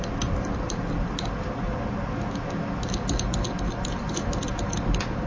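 Scattered light clicks and ticks of small brass fittings and caps being handled on a model M12B engine, clustering about three to five seconds in, over a faint steady hum.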